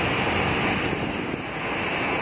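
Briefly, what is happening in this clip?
Boeing C-17 Globemaster III on final approach, its four Pratt & Whitney F117 turbofans giving a broad jet rumble that grows steadily louder as the aircraft nears.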